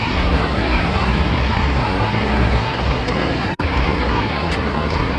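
Steady outdoor traffic noise, a low rumble with hiss, with a few faint clicks of bicycle parts being handled. The sound briefly drops out about four seconds in.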